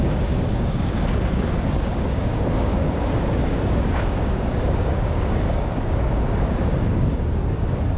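Steady wind buffeting on the microphone of a camera on a moving car, over the low rumble of tyres on a rough, patched road.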